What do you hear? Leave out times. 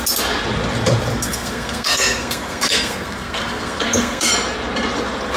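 Cutlery and plates clattering as dishes are handled.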